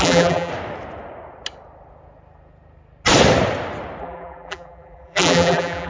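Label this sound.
rifle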